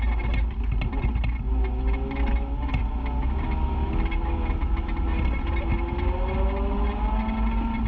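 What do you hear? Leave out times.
A side-by-side UTV's engine runs steadily over a rough dirt trail, its pitch rising and falling as the throttle changes. Scattered knocks and rattles come through from the bumpy ground.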